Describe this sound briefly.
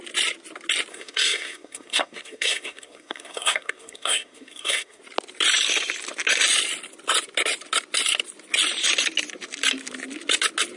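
Red plastic snow shovel scraping and crunching across packed snow and ice in short, irregular strokes.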